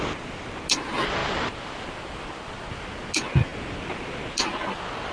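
A few faint, sharp clicks spaced a second or more apart against near silence, made by the computer input used to hand-write on an on-screen whiteboard.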